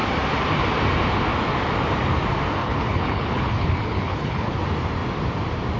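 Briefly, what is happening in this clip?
Town ambience at night.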